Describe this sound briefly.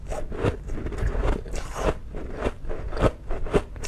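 Close-miked crunching of mouthfuls of soft white ice being bitten and chewed: a dense, rapid, irregular crackle of crunches.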